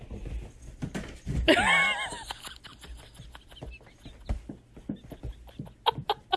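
A cat meows once, long and loud, about one and a half seconds in, rising and then falling in pitch. Short scratchy clicks and knocks come throughout, and a quick run of short sounds follows near the end.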